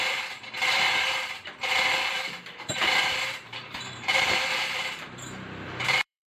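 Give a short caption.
Manual chain hoist worked by pulling its hand chain hand over hand.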